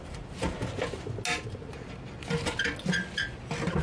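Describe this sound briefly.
Small metal parts and tools clinking and knocking on a work surface in irregular taps and clicks.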